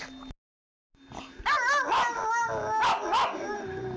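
A pug howling in long, wavering notes that bend up and down in pitch, broken by short sharp yips. The sound cuts out completely for about half a second near the start, and the howling begins about one and a half seconds in.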